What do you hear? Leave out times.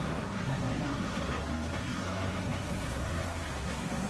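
Tub grinder's heavy diesel engine running under load while grinding oversize bark screenings, a steady loud drone of engine and grinding.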